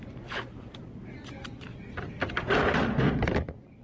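Rustling and clicking handling noise, loudest in a busy cluster from about two and a half to three and a half seconds in.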